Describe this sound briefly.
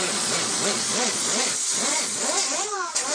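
Handheld grinder with a coarse 36-grit fiber resin disc grinding rust and paint off a car's lower body panel. The motor's pitch keeps dipping and rising as the disc is pressed on and eased off, over a steady hiss of abrasive on metal.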